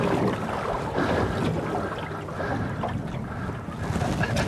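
Water splashing and sloshing at the surface as a released blue catfish swims off, with wind on the microphone. A short knock near the end.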